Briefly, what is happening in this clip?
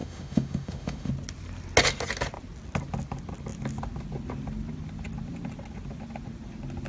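Small irregular taps and clicks from painting tools and ink bottles being worked over paper, over a low steady hum.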